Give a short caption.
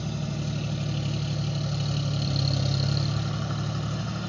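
Diesel tractor engine running steadily, heard from the driver's seat.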